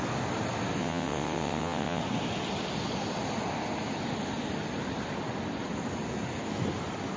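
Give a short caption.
Road traffic on a busy multi-lane street.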